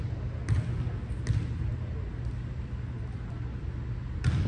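A volleyball thumping in a gym: three quick impacts about three-quarters of a second apart, then a single louder hit about four and a half seconds in.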